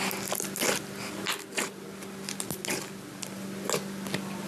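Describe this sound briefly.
Fluffy white-glue slime being poked and stretched by fingers in a plastic bowl. It gives sharp, irregular pops and crackles.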